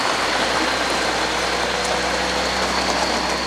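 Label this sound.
truck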